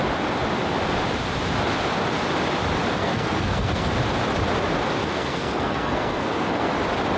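Heavy rain pouring down in a thunderstorm: a dense, steady hiss.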